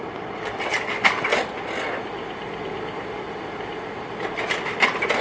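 Kodak 760H Carousel slide projector running with a steady hum, cycling through two slide changes. Each change is about a second of mechanical clicks and clacks as the tray advances and the next slide drops into the gate. The first comes about half a second in, the second near the end.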